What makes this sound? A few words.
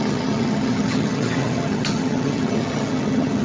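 room hum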